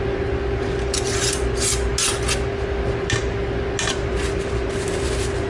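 Metal screw bands being twisted onto the threads of glass mason jars, giving several short rasping scrapes, then two sharp clicks, over a steady low hum. The bands go on loosely rather than fully tight, closing the filled jars for water-bath canning.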